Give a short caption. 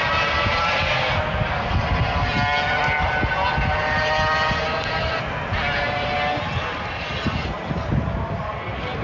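Distant racing engine running at the hill-climb.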